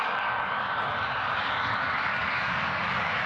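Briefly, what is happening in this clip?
Boeing 737-800 airliner's CFM56-7B jet engines on landing approach: a steady rush of jet noise with a thin high whine that slowly falls in pitch as the aircraft passes, flaring just above the runway.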